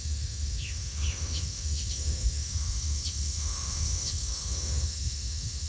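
A steady, high-pitched insect chorus, crickets or similar, with a few short, quick bird chirps scattered through it.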